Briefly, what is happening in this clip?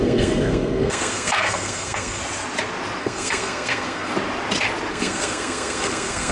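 Electric food processor mincing meat.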